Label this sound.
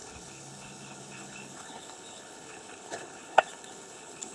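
ambience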